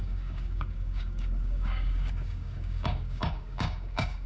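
A short log used as a wooden mallet knocking on a hardwood stick to drive a hand auger bit out of it: quiet scraping of wood and metal at first, then sharp, evenly spaced knocks from about three seconds in, two or three a second.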